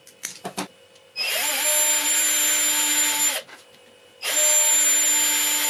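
A few quick scissor snips, then a small electric drill runs twice with a steady whine, about two seconds each time, the second run starting about four seconds in.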